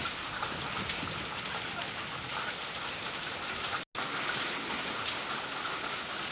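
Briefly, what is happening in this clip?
Thunderstorm rain falling steadily, a dense even hiss of rain on surfaces.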